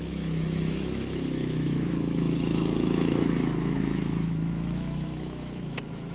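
A motorcycle engine running steadily, growing louder over a couple of seconds and then fading, with one sharp click near the end.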